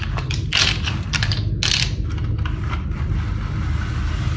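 Plastic alphabet letters clattering as they are gathered up and dropped onto a pile of letters, in a few quick bursts of clicks. The two loudest come about one and two seconds in.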